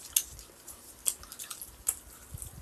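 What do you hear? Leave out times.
A person chewing a fresh piece of gum close to the microphone: irregular wet smacking and clicking mouth sounds, with a few low thumps.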